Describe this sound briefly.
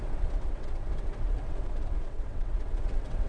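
Steady low rumble of a motorhome's engine and tyres on the road, heard from inside the cab while driving.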